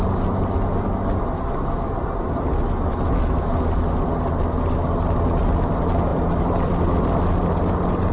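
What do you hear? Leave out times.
Steady engine and road rumble of a moving car, a dense low drone with the engine note shifting a few times.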